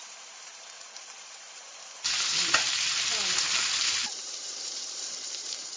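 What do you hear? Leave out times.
Trout pieces sizzling in hot oil in a nonstick frying pan while being turned over with a wooden spatula, a steady hiss with a few small clicks.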